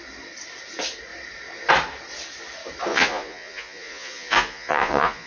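Kitchenware being handled: a few sharp knocks and clatters, the loudest about two seconds in and a quick double knock near the end.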